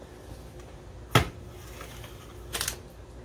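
Kitchen items, a can and a bottle among them, set down on a granite countertop: one sharp knock about one and a half seconds in, then a few lighter knocks near three seconds, over faint room tone.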